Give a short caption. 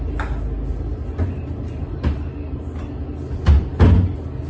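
Wooden kitchen cabinet door opened and shut, with a series of knocks and clicks.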